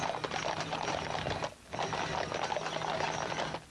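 A team of Clydesdale draft horses walking on asphalt, many shod hooves clip-clopping in a dense, overlapping patter. A steady low hum runs underneath, and the sound drops out briefly about two seconds in.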